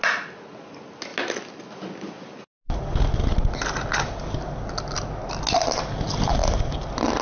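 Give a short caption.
Frozen chocolate candies being bitten and crunched: a few crisp cracks.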